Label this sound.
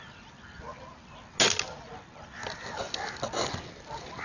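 air rifle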